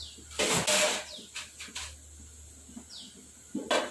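Kitchen utensil clatter: metal and glass knocks, the last as a glass pan lid is lifted off a kadai. Between them a bird gives short, falling chirps every second or so.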